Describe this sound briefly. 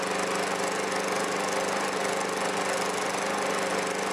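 Small engine in standard trim running steadily at a constant speed, driving a generator under a steady electrical load of about 355 watts.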